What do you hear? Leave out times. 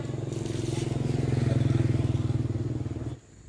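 A motorbike engine passes close by, growing steadily louder to a peak.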